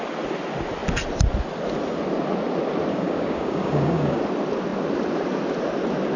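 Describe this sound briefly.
Shallow creek riffle running steadily over stones, heard close to the water.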